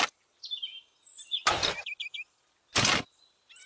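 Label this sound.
birds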